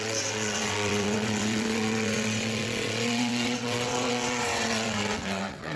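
Car engine held at high revs in a burnout while the rear tyres spin and smoke on the tarmac. The revs drop away just before the end as the throttle is lifted.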